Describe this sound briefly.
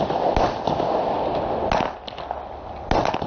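Weco Poison 16-shot consumer fireworks battery firing.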